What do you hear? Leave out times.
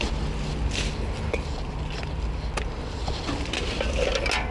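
Footsteps and rustling through leaf litter and shrubs, with irregular sharp clicks and knocks.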